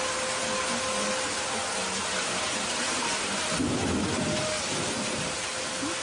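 Steady rain with a rumble of thunder about four seconds in, over faint held tones.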